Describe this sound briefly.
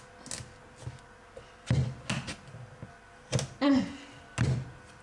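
Kitchen knife cutting into a whole butternut squash on a wooden chopping board: irregular sharp knocks and clicks of the blade against the hard squash and the board.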